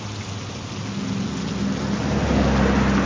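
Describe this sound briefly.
Heavy rain falling steadily.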